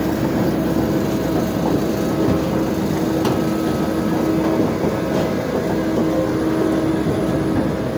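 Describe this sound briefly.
ROPA Maus sugar beet cleaner-loader running steadily while loading: engine and conveyor chains.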